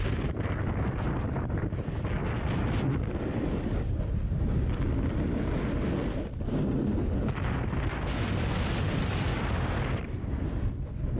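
Wind buffeting an action camera's microphone during a fast descent on snow, with the hiss of skis or a snowboard scraping over packed snow swelling and fading through the turns.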